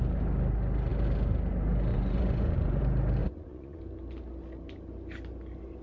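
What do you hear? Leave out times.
Boat engine running steadily with a low hum.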